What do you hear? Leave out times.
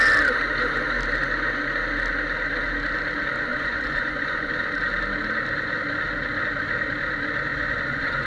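Sports motorcycle engine heard through an onboard camera behind the fairing. It idles.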